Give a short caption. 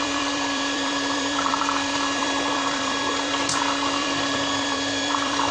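Electric hand mixer running steadily, its beaters churning thick cold-process soap batter in a bowl. Its motor hum holds one pitch.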